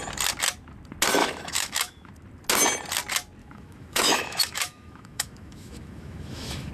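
12-gauge Tristar Cobra III Marine pump-action shotgun fired four times, about a second and a half apart. Each shot is followed about half a second later by a quick double clack as the pump is worked back and forward to eject the shell and chamber the next round.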